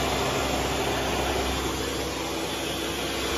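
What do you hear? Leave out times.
A small motor-driven appliance running steadily, a loud even rushing noise with a faint low steady tone under it.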